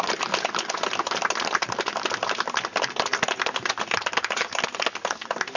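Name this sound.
crowd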